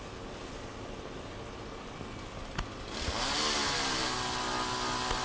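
A small two-stroke engine, a chainsaw, runs low at first, then revs up about three seconds in and holds at a steady high pitch. A single sharp click comes just before the rev.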